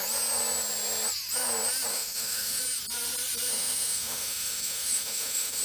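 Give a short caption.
Small electric angle grinder with a buffing pad, running at speed and polishing an aluminium scooter crankcase cover; its high whine dips in pitch each time it is pressed onto the metal.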